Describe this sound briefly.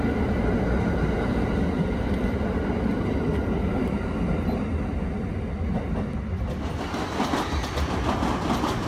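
JR 285 series Sunrise Express sleeper train running past, a steady rumble with a few faint tones.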